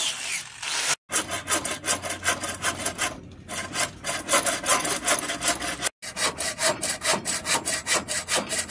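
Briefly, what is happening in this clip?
Electric angle grinder with a sanding disc running against a wooden axe handle, its motor pitch wavering as it is pressed into the wood, with two brief breaks.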